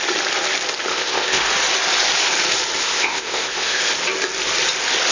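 Raw mutton pieces sizzling in hot oil with whole spices in a stainless steel pressure cooker as they go in and are stirred with a steel ladle, a loud steady frying hiss.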